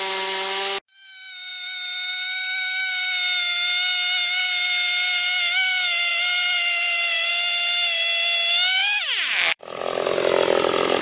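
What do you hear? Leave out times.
Small two-stroke chainsaw running at high speed while ripping a log lengthwise in a beam-guide mini mill.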